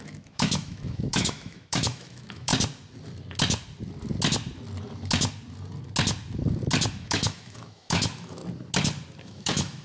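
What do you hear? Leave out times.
Pneumatic staple gun firing staples through an OSB panel into a wooden door frame.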